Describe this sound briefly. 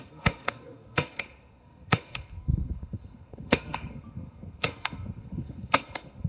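Paintball marker firing.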